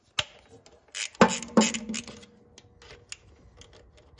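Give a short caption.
Hand tools clicking and clinking on the rocker-arm poly locks and set screws as they are backed off, one after another, for a valve adjustment. The clicks come irregularly.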